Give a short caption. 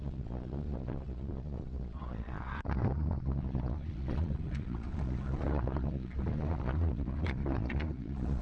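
Strong wind buffeting the camera microphone in a small boat on choppy water.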